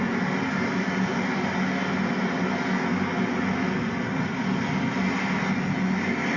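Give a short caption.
Thames Turbo diesel multiple-unit train running at a station platform.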